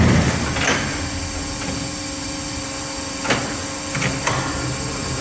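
Heidelberg SBD cylinder die-cutting press running, a mechanical clatter and hum. A sharp clack comes about half a second in, after which it settles to a quieter steady hum with a few light clicks.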